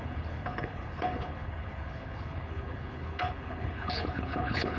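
Scattered light metal clicks and taps, a few ringing briefly, with a quicker run of clicks near the end, as a starting handle is handled and fitted to a Wolseley WD8 stationary engine. The engine itself is not running.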